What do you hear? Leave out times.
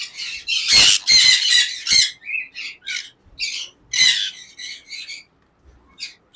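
Conures squawking.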